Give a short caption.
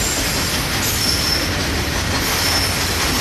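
Long, heavy freight train rolling past on a climbing grade: a steady, loud low rumble, with scattered clicks and short high squeals from the wheels.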